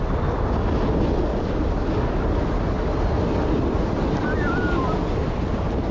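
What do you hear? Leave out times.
Wind rushing over the microphone on a snowboard run through fresh powder, with the board's steady hiss through the snow.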